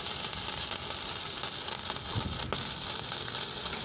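Gasless flux-core MIG welding arc from a Protech MK250A welder laying a bead on thin 0.8 mm box-section steel: a steady crackling sizzle, with one sharper crack a little over halfway. The power is turned down a little so the thin steel doesn't burn through at the end of the bead.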